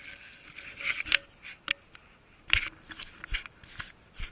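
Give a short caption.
Crackling, rustling and scraping of dry leaves, twigs and brush under a cat's paws and against its body-mounted camera as it runs across the forest floor, with irregular sharp snaps.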